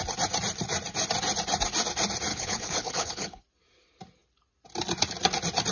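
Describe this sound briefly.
A carrot being grated by hand on a flat stainless-steel grater: rapid back-and-forth rasping strokes in three long spells.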